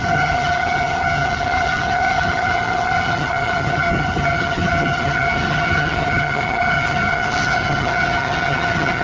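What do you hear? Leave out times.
Diesel-hauled freight train at a station: low knocking and engine rumble.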